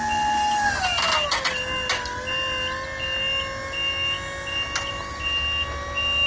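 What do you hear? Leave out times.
Electric hydraulic pump motor of a Skyjack 3219 scissor lift whining as the platform is raised, with the lift's rapid motion-alarm beeping alongside.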